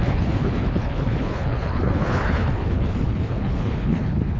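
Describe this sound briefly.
Wind rushing over the microphone of a GoPro on a moving car, a steady low rush.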